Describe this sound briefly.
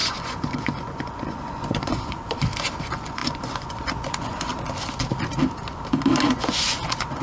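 A sheet of origami paper being folded and creased by hand: irregular crinkles and rustles with short scratchy strokes as the folds are pressed flat.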